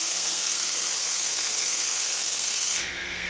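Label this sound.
CNC machine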